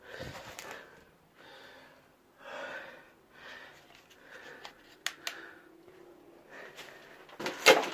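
A person breathing heavily close to the microphone, a soft in-and-out about once a second. Sharp knocks come about five seconds in, and a louder clatter comes about seven and a half seconds in.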